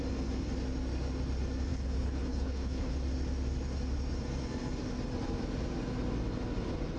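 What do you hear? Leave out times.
Volvo B7TL double-decker bus on the move, heard from the upper deck: a steady drone of engine and road noise with a low hum.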